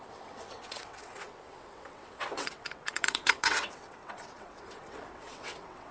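Light clicks and clinks of steel bolts and engine parts being handled, bunched into a quick run of sharp taps over about a second and a half near the middle, with a few lone faint clicks before and after.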